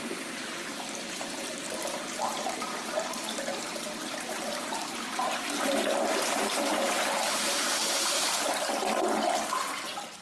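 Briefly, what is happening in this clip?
Universal Rundle Atlas toilet flushing on a flushometer valve.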